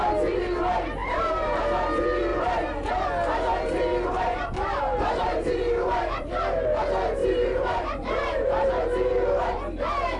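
A crowd shouting and yelling together with many voices overlapping, loud enough that the recording is overloaded.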